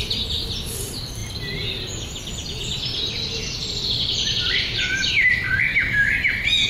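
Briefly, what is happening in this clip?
Several small birds singing and chirping faintly, with many short calls overlapping throughout.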